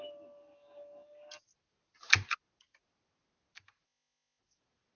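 A faint steady held tone for about the first second and a half, then a handful of sharp clicks at a computer. The loudest is a pair about two seconds in.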